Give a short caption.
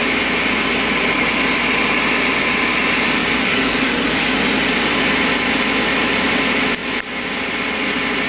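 Gas furnace's draft inducer fan running with a steady whir while the hot-surface igniter heats up before burner ignition.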